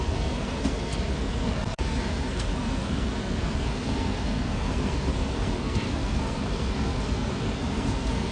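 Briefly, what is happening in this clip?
Carrier air handler's ECM blower motor running steadily with its blower compartment open, a steady rush of air with a low hum. It is pulling in air straight from the crawl space, which loads it more than with the door closed.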